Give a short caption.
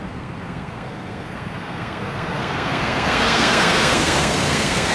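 Shinkansen N700 series train passing through a station at high speed, about 300 km/h.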